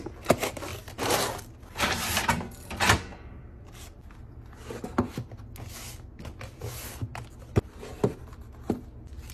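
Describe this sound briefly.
Hands packing a cardboard mailer box: tissue paper crinkling, sharp taps and knocks as the cardboard flaps are folded shut, and paper tape being torn and pressed down.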